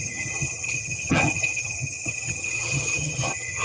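Night insects trilling steadily in a continuous high chorus, with a single sharp click about a second in.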